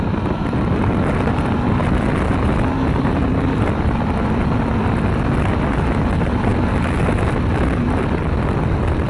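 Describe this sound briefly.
Yamaha R15M sport motorcycle's 155 cc single-cylinder engine running at highway speed under heavy wind noise on the microphone.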